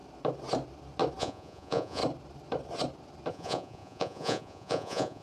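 Steel chisel stroked by hand on sandpaper glued to a glass plate, a dry rasping scrape with each pass, about two or three strokes a second, mostly in pairs. This is the honing stage that takes the burr off the freshly ground edge.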